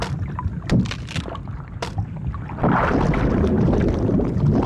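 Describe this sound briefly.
Ice cracking through with sharp snaps.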